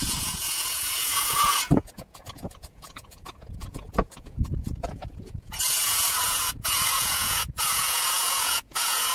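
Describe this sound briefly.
Building-site tool noise: a run of rapid mechanical clicks.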